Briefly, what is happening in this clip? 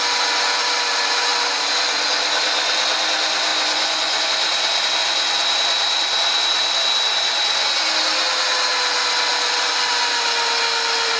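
XIMA CA-28 magnetic-base drill running a 14 mm twist bit through 5 mm steel plate.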